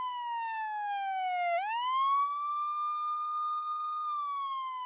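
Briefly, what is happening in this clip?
A siren wailing in slow cycles. Each cycle climbs quickly, holds its pitch for a moment.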